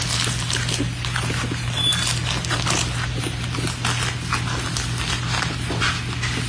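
Four-week-old puppies moving about on their bedding: faint, irregular scratching, tapping and rustling of small paws, with a steady low hum underneath.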